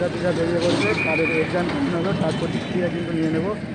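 A man talking close to the microphone, with a short high steady tone sounding briefly about a second in.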